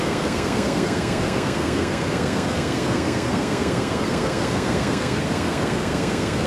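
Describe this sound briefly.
Steady rushing of water pouring over a rocky waterfall and the rapids below it, an even roar with no let-up.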